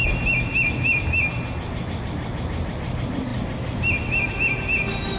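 A bird singing: a short phrase of about five quick looping notes, given twice, with a thin falling high whistle near the end, over a steady low background rumble.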